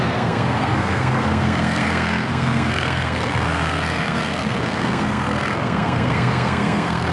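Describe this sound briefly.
Street stock race cars' engines running hard as the field circles the short oval, a loud, steady engine drone with no break.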